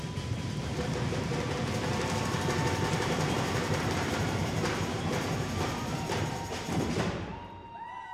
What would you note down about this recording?
Köln Hauptbahnhof, main station, a group of drummers celebrating a wedding or smtg. (Sony PCM D50, Primo EM172)